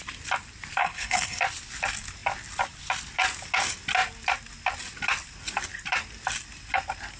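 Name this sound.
water buffalo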